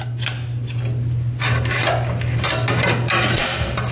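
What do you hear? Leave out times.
A metal scraper blade scraping old silicone sealant off the joint between a shower frame and the tiled floor: irregular scraping strokes and sharp clicks of metal on tile and frame, over a steady low hum.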